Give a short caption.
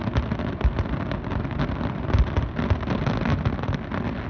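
Aerial firework shells bursting in a rapid, continuous barrage, with many sharp bangs and crackling over a constant rumble.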